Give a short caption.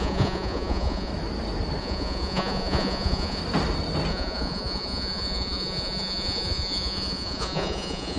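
New York City subway train pulling into an underground station: a steady rumble with wheels clacking over rail joints.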